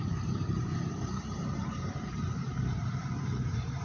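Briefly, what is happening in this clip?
A motor or engine running steadily, giving a low, even hum.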